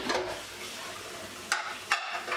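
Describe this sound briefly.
Pans and utensils clattering on a stovetop.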